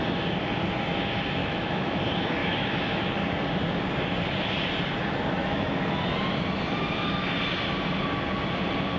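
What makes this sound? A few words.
aircraft engine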